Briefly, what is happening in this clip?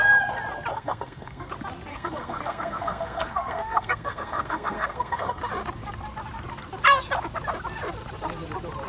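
A flock of free-range chickens clucking steadily as they feed together at troughs.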